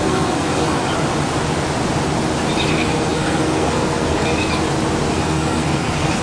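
A few faint, short bird chirps, about three seconds in and again near five seconds, over a steady background hiss.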